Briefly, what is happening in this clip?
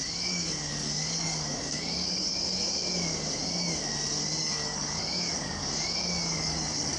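Small engine running at high revs.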